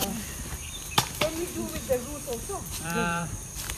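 Several people talking at a distance, with one voice calling out a single drawn-out note about three seconds in, over a steady high insect drone and a few sharp clicks.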